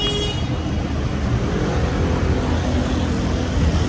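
Street traffic: a steady low rumble of vehicles, with a brief high-pitched toot just after the start and an engine hum coming in around halfway.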